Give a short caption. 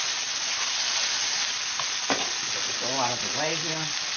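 Beef, onion and tomato sauce sizzling in a frying pan while a spatula stirs it, with scattered scrapes and knocks of the spatula against the pan.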